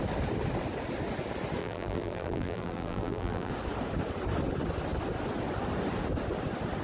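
Floodwater rushing in a flash flood, a steady heavy rushing noise, with wind buffeting the microphone and a brief knock about six seconds in.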